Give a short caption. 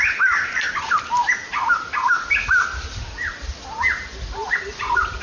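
Wild birds chirping and singing in many short, repeated calls.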